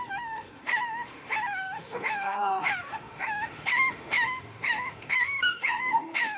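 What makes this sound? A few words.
dog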